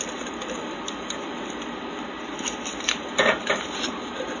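Small paper packet of True Lemon powder crinkling and being tapped over a glass: scattered sharp clicks and rustles, with a denser flurry about three and a half seconds in, as the clumped powder refuses to pour out.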